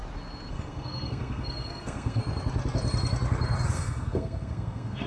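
Street traffic: a motor vehicle's engine running close by, its low hum loudest in the middle and then easing off, with a short high-pitched sound near the end.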